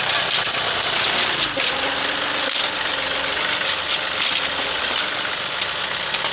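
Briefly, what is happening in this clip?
John Deere 2038R compact tractor's three-cylinder diesel engine running under load while it works stumps.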